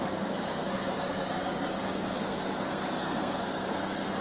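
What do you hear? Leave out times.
Motorized pesticide spray pump running steadily, a constant hum over a broad hiss, feeding the long spray hose.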